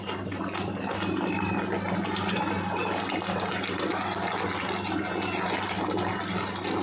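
Thick keema gravy simmering in a pan on a low gas flame, with soft, irregular bubbling pops, and a few snips of kitchen scissors cutting coriander leaves into it. A steady low hum runs underneath.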